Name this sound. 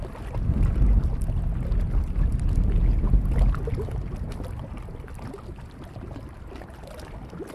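wind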